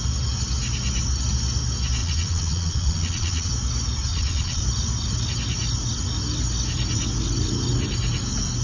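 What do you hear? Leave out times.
Crickets chirping in a steady pulsing chorus over a constant deep rumble.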